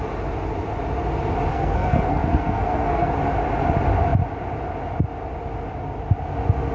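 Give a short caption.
Dubai Metro train running through a tunnel, heard from inside the car.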